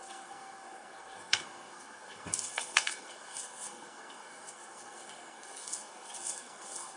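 A cat batting a feathered roly-poly toy: scattered light clicks and taps as the toy wobbles and knocks. The sharpest clicks come about one and a half to two and a half seconds in.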